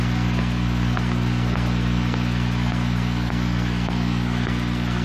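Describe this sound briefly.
Steady mains-type hum and hiss from an old film soundtrack.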